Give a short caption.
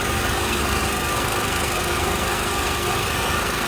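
Drone's propellers and motors running with a steady, even hum.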